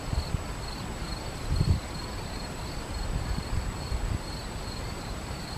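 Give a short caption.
Shallow river running over stones, a steady rushing flow. Over it comes a steady, high, fast-pulsing chirring.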